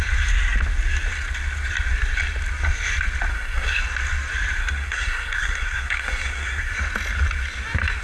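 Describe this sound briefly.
Ice hockey skates scraping and carving outdoor pond ice, with scattered sharp clacks of a stick on the ice and puck, over a low wind rumble on the head-mounted camera's microphone.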